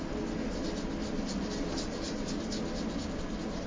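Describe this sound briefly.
Paintbrush stroking paint onto a stretched canvas.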